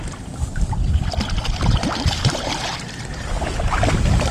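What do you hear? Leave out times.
Hooked steelhead splashing and thrashing at the surface as it is played to a landing net, in irregular bursts of splashing. Wind rumbles on the microphone underneath.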